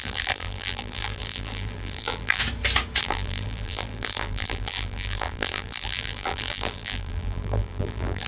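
A deck of tarot cards being shuffled by hand: a quick, irregular run of soft card snaps and slaps as the cards slide against each other.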